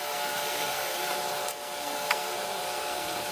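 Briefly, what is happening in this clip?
Suit fabric and lining rustling and rubbing as they are handled at the sewing machine, over a steady hum.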